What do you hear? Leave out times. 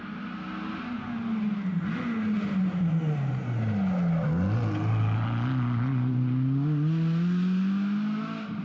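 Rally cars on a tarmac special stage, one after another: each engine is revved hard through the gears, its pitch dropping on downshifts and climbing again under acceleration as the car passes.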